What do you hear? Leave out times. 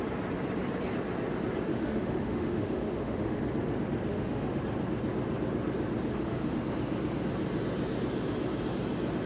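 Tea-processing machinery running steadily: a loud, continuous mechanical drone with a low hum.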